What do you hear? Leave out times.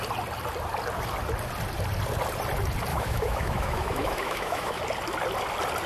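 Creek water running steadily over riffles.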